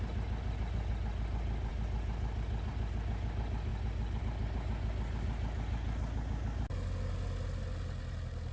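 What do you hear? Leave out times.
A Spezio light airplane's Lycoming O-290 four-cylinder engine idling steadily with its propeller turning.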